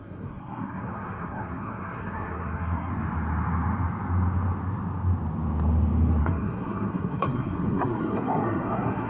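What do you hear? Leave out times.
Crickets chirping in a steady, evenly pulsed high trill over a faint outdoor background noise.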